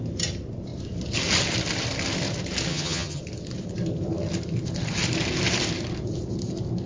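Crinkling and rustling of hands handling wrapping and small parts, with a few light clicks, starting about a second in and dying down near the end.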